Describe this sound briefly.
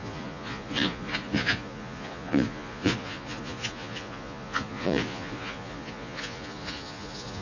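Plastic pry pick scraping and clicking against a power bank's plastic frame and lithium battery, working at strong adhesive that holds the battery in. The clicks and scrapes come irregularly, with some sharper snaps among them.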